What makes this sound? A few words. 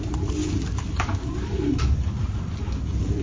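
animal call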